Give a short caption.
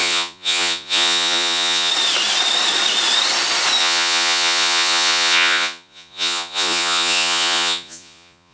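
DeWalt 18V cordless drill turning a twist drill bit into a sheared bolt left in a threaded hole, drilling it out.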